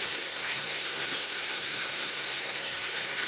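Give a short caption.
Heavy rain and hail pouring down in a severe storm, a steady dense hiss that does not let up.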